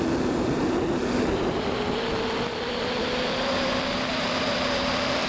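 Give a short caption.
Multirotor drone's electric motors and propellers whining, heard from on board, their pitch rising and falling as the throttle changes.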